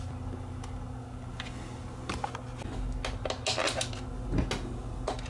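Sharp plastic clicks and knocks from a handheld clamp meter's battery compartment as its cover is fitted and a screwdriver turns the cover screw. The clicks start about two seconds in, over a faint steady hum.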